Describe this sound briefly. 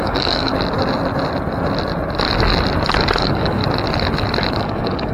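Riding a bicycle with a mounted camera: steady road and tyre rumble with wind rushing over the microphone, broken by sharp knocks and rattles as the bike jolts over bumps and patches in the pavement.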